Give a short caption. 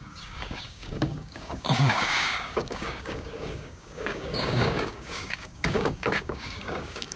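Metal clunks, knocks and scraping as a heavy old sewing machine base on steel wheels is wrestled into place for loading.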